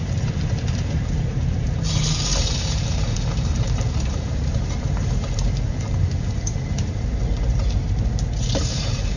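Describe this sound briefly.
Egg-dipped bread slices laid one at a time into hot oil in a wok.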